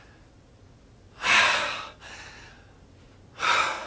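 A man breathing out heavily twice in pain, about one and a half seconds in and again near the end, as he nurses a hurt arm.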